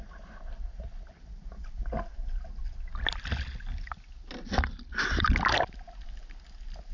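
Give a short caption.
Shallow seawater sloshing and gurgling around someone wading and reaching into it.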